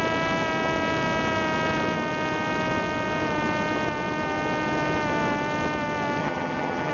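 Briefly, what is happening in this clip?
Parrot Disco's electric motor and pusher propeller whining in climbing flight, over a rush of wind on the airframe.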